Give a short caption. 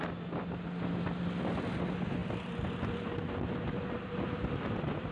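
Road vehicle noise: an engine running amid traffic, with repeated knocks and rattles and wind on the microphone.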